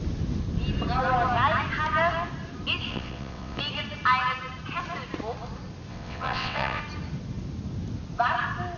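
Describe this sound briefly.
A man's voice announcement played through a distant high-power horn loudspeaker, the Pass Medientechnik MH-360-4 'Streethailer'. It comes over thin and tinny, with no low end, in short phrases over a low rumble of wind on the microphone. It is clearly audible and really loud from about 200 metres.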